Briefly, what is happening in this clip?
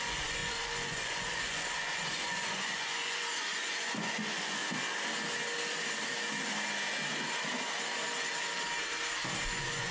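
Stick vacuum cleaner running steadily, a motor whine over a rush of air, with a few light knocks as it is pushed along.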